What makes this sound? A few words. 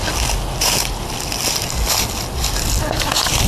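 footsteps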